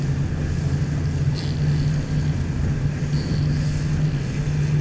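Engine of a RIB (rigid inflatable boat) running steadily under way, a constant low drone with wind and water rushing past the hull.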